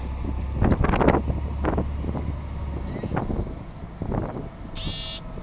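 A cruise ship's horn giving a deep, steady blast that cuts off sharply about two and a half seconds in.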